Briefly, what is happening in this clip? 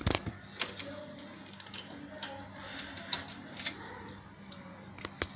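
Plastic clicks and knocks of computer power cables being handled inside a desktop PC case while the CPU cooler's fan lead is pushed onto the motherboard's CPU_FAN header.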